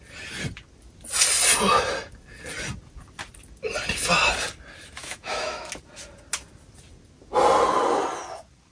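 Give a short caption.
A man breathing hard between sets of push-ups.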